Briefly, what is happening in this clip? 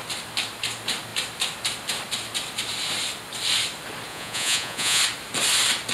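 Paint brush scrubbing Hydro Ban liquid waterproofing membrane onto the sheet membrane around a shower drain flange.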